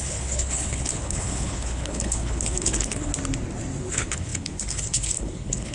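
A cat eating dry kibble: irregular sharp crunches and clicks as it chews, over a low steady rumble.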